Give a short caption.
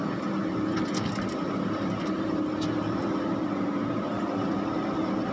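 CAT E120B hydraulic excavator working: its diesel engine runs steadily under load while the Kawasaki K3V hydraulic pump whines, heard from inside the operator's cab. A fainter whine rises and falls a few times as the boom and bucket move.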